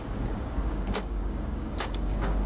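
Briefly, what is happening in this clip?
Steady street traffic noise with a low rumble.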